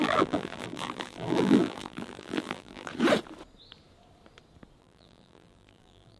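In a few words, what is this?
rustling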